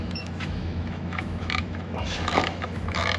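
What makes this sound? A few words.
torque wrench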